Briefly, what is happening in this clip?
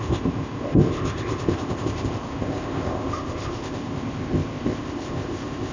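Block eraser rubbing back and forth on paper, erasing pencil guide lines.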